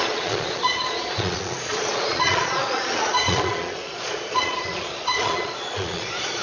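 Traxxas Slash short-course RC trucks racing on a carpet track: several motors whining, rising and falling in pitch with the throttle, over tyre noise. Short beeps sound every second or so.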